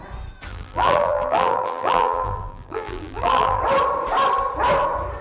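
Dog barking repeatedly, about two barks a second: a run of three, a short pause, then five or six more.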